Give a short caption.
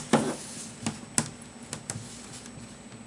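Clear plastic ruler being handled and laid on a sheet of paper on a desk.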